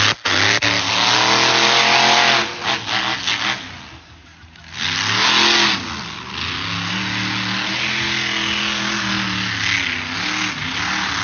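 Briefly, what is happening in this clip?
Monster truck engine running hard through a freestyle run, its pitch repeatedly rising and falling as the throttle is worked.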